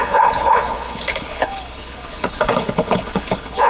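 A dog barking a few times in quick succession at the start and again near the end. In between, a few sharp knocks of a metal spoon on a stone molcajete as tomatoes are tipped in; one of these knocks is the loudest sound.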